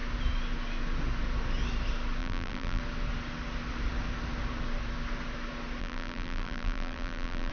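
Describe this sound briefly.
Steady room noise: an even hiss with a constant low hum underneath.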